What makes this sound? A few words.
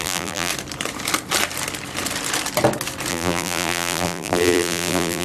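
plastic bag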